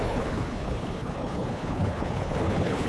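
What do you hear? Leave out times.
Ocean surf washing onto a beach, with wind buffeting the microphone.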